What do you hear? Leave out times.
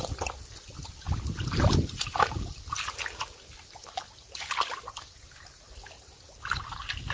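Muddy water sloshing and splashing in irregular bursts as legs and hands move through a shallow mud pool, with wet squelching of mud.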